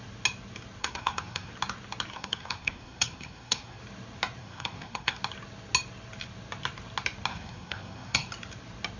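Spoon stirring mayonnaise and mustard in a glass bowl, clinking against the glass in many quick, irregular clicks.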